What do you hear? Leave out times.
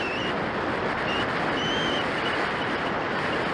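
Steady, loud rush of airflow over the onboard camera of an RC glider in flight. A thin high whistle wavers in pitch and comes and goes over it.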